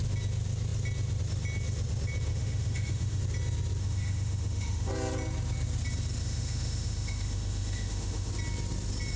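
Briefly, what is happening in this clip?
Lead CSX GE ES40DC diesel-electric locomotive and trailing units running loud under load as they pass close by, pulling the train out of the siding, with a steady low engine drone.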